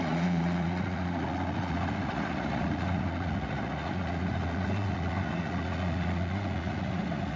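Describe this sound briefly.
Kubota combine harvester's diesel engine running steadily at constant speed.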